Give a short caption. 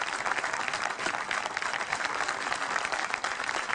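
Crowd applauding: a steady, dense patter of many hands clapping.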